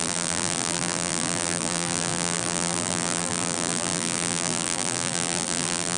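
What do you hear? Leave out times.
Tammermatic UltraLux rollover car wash spraying water jets onto a car, a loud steady hiss of spray.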